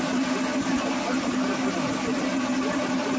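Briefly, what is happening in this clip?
A small motor running steadily, a constant hum with an even hiss over it.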